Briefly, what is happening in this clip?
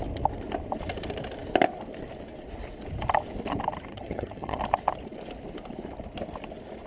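Mountain bike riding over a dirt forest trail.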